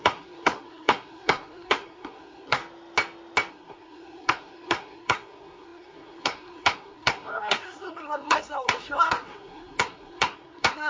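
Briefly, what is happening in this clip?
Hand-hammer blows on a white-hot wrought-iron post and collar on the anvil, forge-welding the collar in place.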